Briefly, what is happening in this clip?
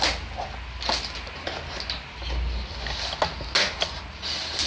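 Scissors cutting the packing tape along the top of a cardboard box: about eight sharp, irregular snips and clicks of the blades, with scratchy rubbing of tape and cardboard between them.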